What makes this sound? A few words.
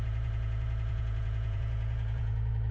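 skid steer engine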